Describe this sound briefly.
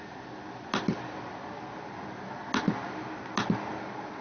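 Computer mouse button clicks over faint room hiss.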